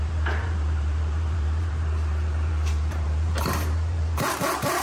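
Impact wrench running a stabilizer link nut down in several short, rapid hammering bursts, starting about four seconds in. Before that there is a steady low hum, which drops away as the hammering starts.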